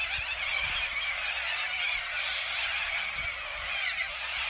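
A large flock of birds calling continuously, many high calls overlapping into one dense chorus.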